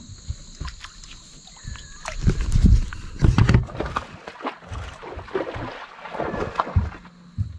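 Knocks and bumps against a small aluminium fishing boat, with a little water sloshing; the loudest thumps come about two and a half to three and a half seconds in. A steady high-pitched insect drone runs underneath and stops shortly before the end.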